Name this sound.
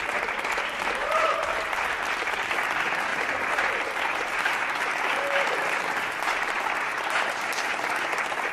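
audience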